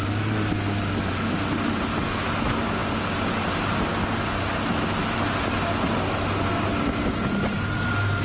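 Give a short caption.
Bass boat's 300 hp outboard running at high speed over open water, with wind on the microphone and the hull rushing through the chop.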